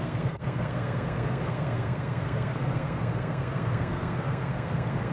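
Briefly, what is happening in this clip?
The ferry Sunflower Murasaki under way, heard from its open deck: a steady low engine drone under a wash of wind and water noise.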